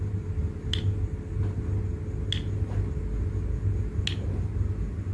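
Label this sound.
plastic parts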